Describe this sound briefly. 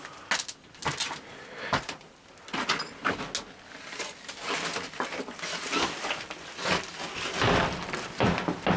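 Footsteps crunching and scuffing over debris on a cabin floor.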